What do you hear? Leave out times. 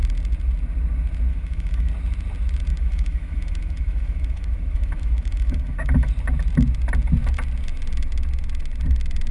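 Steady low rumble of wind and water noise on the bow-mounted camera of an inflatable rescue boat under way on choppy water.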